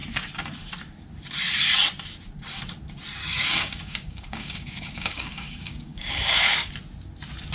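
A knife blade slicing through lined notebook paper in three strokes, each a short hiss, about one, three and six seconds in. It is a paper-slicing sharpness test of the Survive! Knives EDC-4's MagnaCut factory edge.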